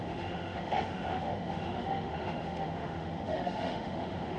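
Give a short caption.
Construction-site machinery running with a steady rumble and frequent clicks and rattles.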